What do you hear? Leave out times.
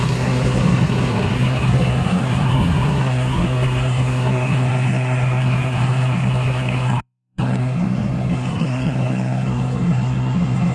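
Diesel engines of a tracked combine harvester and a farm tractor running steadily at a constant speed, a loud even low hum that holds its pitch.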